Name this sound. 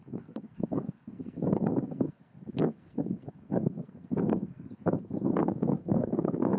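wind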